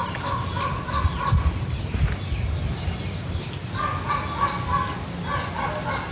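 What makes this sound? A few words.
poultry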